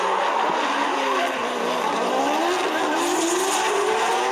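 Nissan GT-R drift car's engine revving up and down through a drift, its pitch climbing again over the second half, with the rear tyres squealing and spinning on the asphalt.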